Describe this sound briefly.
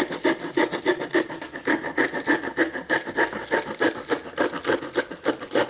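Folding multitool saw blade (Swiss+Tech 16-in-1) sawing by hand through a 1 cm thick pine board.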